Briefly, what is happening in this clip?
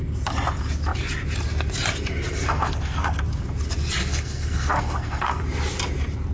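Pages of a hardcover picture book being turned and pressed flat by hand: a string of short paper rustles and brushes, over a steady low hum.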